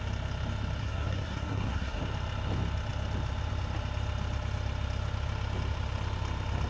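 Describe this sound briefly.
Diesel engine of a horizontal directional drill running steadily with a deep rumble.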